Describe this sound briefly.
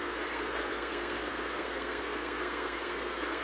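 Steady, even rushing noise with a faint constant hum beneath it, unchanging throughout.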